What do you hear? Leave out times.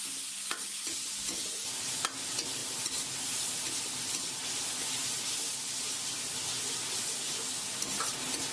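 Pickled mustard greens, pickled ginger and pickled chilies sizzling in hot oil in a wok while being stir-fried with a wok ladle. A steady hiss of frying.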